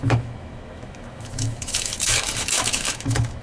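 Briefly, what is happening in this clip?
Plastic wrapping of a sealed trading-card box being torn and crinkled off, and the cardboard box being opened and handled. There are scattered sharp clicks and knocks, with two longer stretches of rustling.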